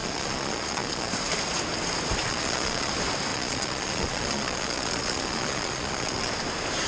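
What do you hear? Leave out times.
Steady rush of whitewater in a steep river rapid, heard from right on the water, with a few light knocks.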